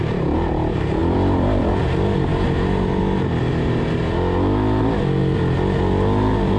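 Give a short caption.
FPV quadcopter's motors and propellers whining, the pitch rising and falling over and over with the throttle.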